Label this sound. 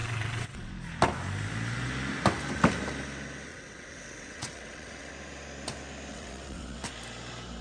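hammer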